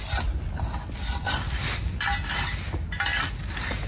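Pointed shovel scraping and digging into dry pine needles and dirt, four rasping strokes about a second apart.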